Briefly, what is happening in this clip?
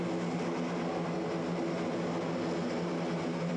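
Airbus A400M's four TP400-D6 turboprop engines running at low power as the aircraft taxis, eight-bladed propellers turning. It is a steady, loud drone with a deep propeller hum under a broad hiss.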